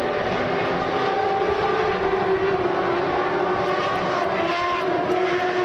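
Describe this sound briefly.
A field of modlite dirt-track race cars running together as a pack, many engines at once. The sound is steady and loud, with several engine notes weaving up and down in pitch as cars pass.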